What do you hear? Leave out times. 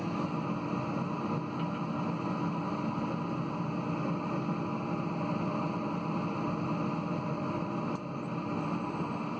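Wood lathe running with a steady hum while a gouge cuts the spinning ash bowl, a continuous rough scraping of steel on wood.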